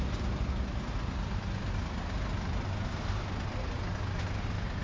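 Steady rumble of London street traffic.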